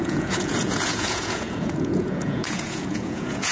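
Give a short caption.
Dry fallen leaves and forest litter rustling and crackling as a hand digs a mushroom out of the ground.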